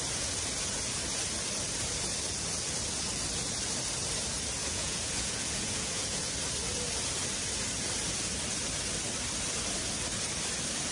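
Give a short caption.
Loud, steady rush of falling water from a waterfall.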